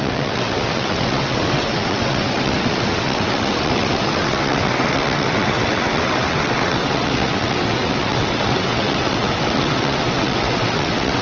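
Waterfall and river rapids rushing steadily: a constant roar of falling and churning water.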